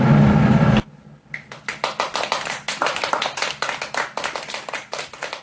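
A steady low hum cuts off abruptly about half a second in. Then comes faint hand clapping from a few people, irregular and thinning out toward the end.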